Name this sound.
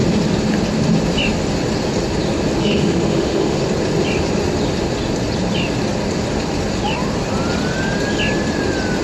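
rain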